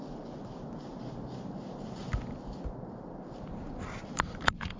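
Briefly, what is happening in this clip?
Steady woodland background hiss, broken by handling noise.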